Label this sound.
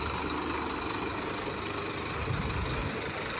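truck engine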